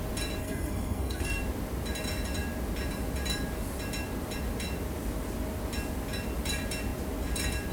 Soundscapes > Indoors
Library air-conditioner sound
Sound inside of a library in cesena
italy, cesena, field-recording